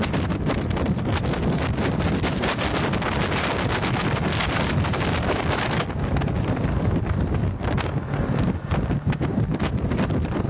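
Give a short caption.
Wind buffeting the microphone of a handlebar-mounted camera on a moving motorcycle, with the motorcycle's engine running steadily underneath.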